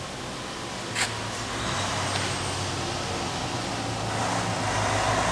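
A motor vehicle's engine running and growing louder, with a deeper rumble building near the end. A single sharp click about a second in.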